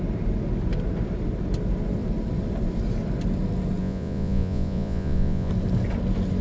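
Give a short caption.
Truck driving, heard from inside the cab: a steady low engine and road rumble.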